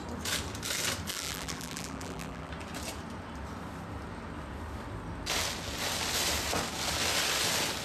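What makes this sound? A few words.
plastic bag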